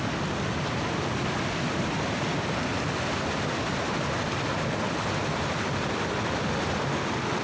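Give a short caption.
A rocky stream's rapids and small cascades rushing over and between boulders.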